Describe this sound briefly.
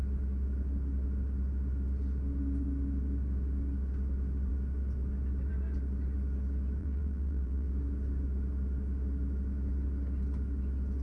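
Cabin noise inside a Boeing 737 MAX on the ground.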